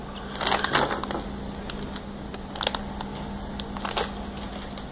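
Plastic blind-bag packet crinkling as it is handled and opened, loudest about a second in, with shorter crinkles near three and four seconds in.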